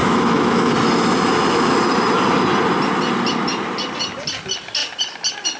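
A steady outdoor hum of traffic and voices fades out. From about two and a half seconds in, white storks clatter their bills in an even, rapid run of dry clacks.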